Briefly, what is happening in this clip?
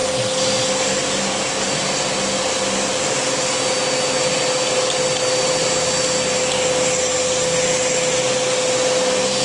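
Vacuum cleaner with a brush nozzle running steadily: a rushing air noise with a constant hum and a thin high whine over it.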